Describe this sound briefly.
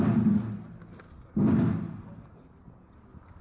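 Ceremonial volley of blank musket fire from a long line of marchers.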